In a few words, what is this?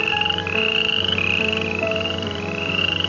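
frog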